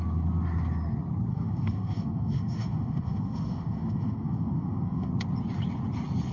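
Steady low road and engine rumble heard from inside a moving car's cabin, with light clicks and jingles now and then.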